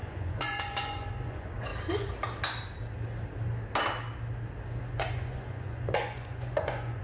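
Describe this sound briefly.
Stainless steel mixing bowls and a spatula clanking and scraping as shredded chicken is knocked out of one bowl into another: about a dozen sharp, ringing metal knocks at uneven intervals, over a steady low hum.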